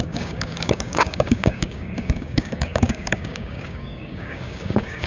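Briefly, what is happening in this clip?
Computer keyboard typing.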